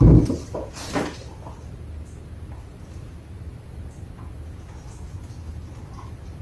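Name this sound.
knock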